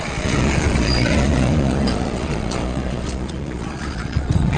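Motorcycle engine running on the road with wind and road rumble, getting louder about half a second in.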